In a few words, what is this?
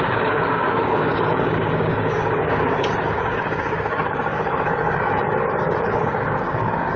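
helicopter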